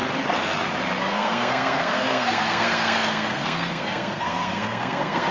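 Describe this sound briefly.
Several demolition derby car engines revving up and down at once, the cars being driven hard around the arena.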